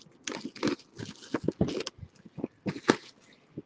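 Clear plastic wrapper on a trading-card box crinkling and tearing as it is pulled off by hand, in short irregular crackles.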